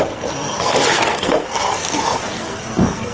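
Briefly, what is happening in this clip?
Radio-controlled monster truck driving and jumping, with repeated sharp knocks and thuds as it lands and hits ramps, over spectators' background chatter.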